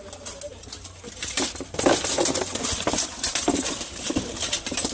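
Armoured medieval melee: steel swords and axes striking shields, helmets and plate armour in a rapid, dense clatter of metallic knocks that starts about one and a half seconds in.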